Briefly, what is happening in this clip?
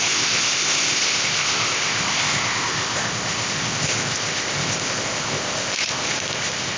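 Steady hiss of outdoor background noise, like wind or running water.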